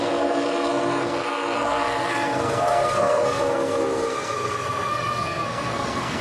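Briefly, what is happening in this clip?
A CSX ES44AH locomotive's air horn sounding a chord of several notes in a series of blasts for the grade crossing.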